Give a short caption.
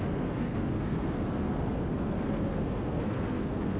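Side-by-side UTV driving steadily on a sandy dirt road: loud, constant wind rush on the microphone over the engine and tyre noise.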